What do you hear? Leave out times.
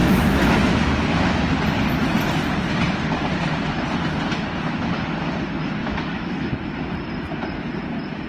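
Express passenger train rushing away after a fast run-through.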